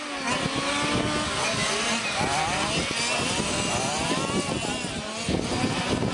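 Several radio-controlled racing trucks running on a circuit: their small high-revving engines whine together, pitch rising and falling in overlapping waves as they accelerate out of and slow into the corners.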